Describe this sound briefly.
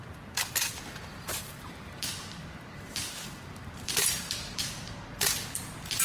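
GHK M4 gas blowback airsoft rifle with a GBL short bolt firing single shots, each a sharp crack.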